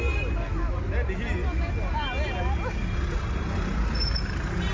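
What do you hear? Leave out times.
Busy night-time city street: steady traffic rumble from cars and buses crawling past, with passers-by talking nearby.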